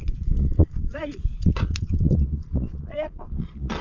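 Goats or sheep bleating a few times, each call wavering up and down, over a steady low rumble of wind on the microphone. A few sharp clicks are heard among the bleats.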